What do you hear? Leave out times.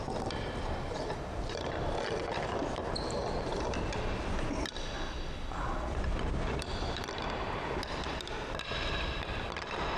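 Plastic rungs and nylon straps of an agility ladder clattering and knocking together on a wooden floor as the ladder is gathered and folded up, with many quick clicks and knocks throughout.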